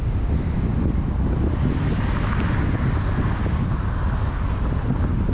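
Wind buffeting the microphone of a camera riding in a moving vehicle, over a steady low rumble of engine and road noise. A passing vehicle adds a brief rise of hissy traffic noise around two seconds in.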